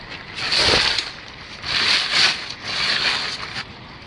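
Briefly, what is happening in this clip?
Tent zipper and nylon tent fabric being worked while pitching a tent.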